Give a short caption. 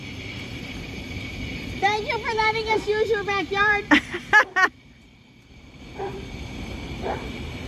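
Two short, loud blasts from a hot air balloon's propane burner, one right after the other, as the balloon climbs. A steady faint hiss and some talk sit underneath.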